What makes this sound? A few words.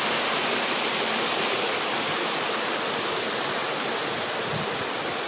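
creek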